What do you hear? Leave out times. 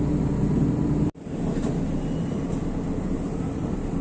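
Diesel train running, heard from inside the carriage: a steady engine drone over wheel and track rumble.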